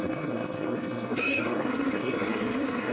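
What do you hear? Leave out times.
Motorcycle engine running steadily under way.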